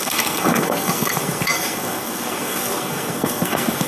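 Light clicks and clinks of the delivery tube tapping the glass petri dish of ice while it is positioned by hand. A brief ringing glassy clink comes about halfway through, and two sharper taps come near the end.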